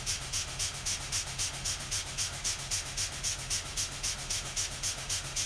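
Small Robey horizontal steam engine running steadily, its exhaust and open drain cocks puffing steam in an even beat of about four to five puffs a second. It is driving the water pump that refills the boiler.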